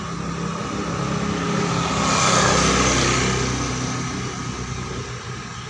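A road vehicle driving past, growing louder to its closest point about two and a half seconds in and then fading away, its engine note dropping lower as it goes by.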